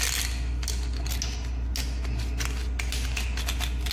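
Hard-shelled, candy-coated chocolate drops clicking and rattling against each other and against plastic as they are handled, in irregular sharp taps several times a second, over a low steady hum.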